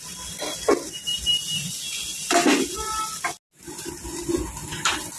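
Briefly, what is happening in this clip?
Metal spatula clinking and scraping on a frying pan and a stainless wire-mesh grill as chicken pieces are moved, a few scattered knocks, two of them louder, over faint sizzling.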